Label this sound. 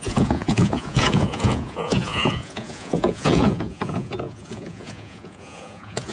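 kayak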